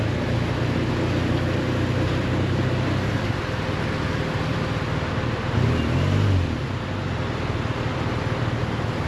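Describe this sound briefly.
A vehicle engine runs while moving through slow city traffic.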